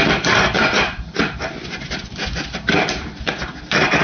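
Handling of a plywood panel and a threaded steel rod on a workbench: a few irregular wooden knocks and scrapes, with the drill not running.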